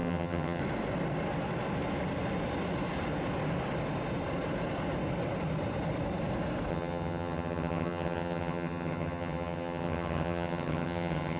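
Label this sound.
jet engine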